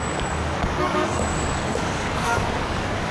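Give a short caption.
Street traffic ambience: a steady wash of passing-traffic noise.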